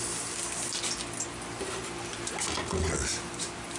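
Handling noise from a clear PVC tube and its cap being worked by hand, with one dull thump about three seconds in, over a low steady hum.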